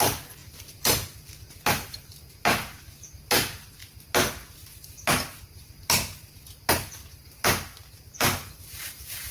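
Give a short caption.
Steady chopping with a blade.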